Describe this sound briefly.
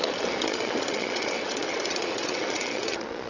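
Steady wash of water and wind around a kayak on the water, broken by a few sharp knocks.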